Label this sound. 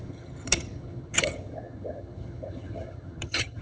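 fidget toy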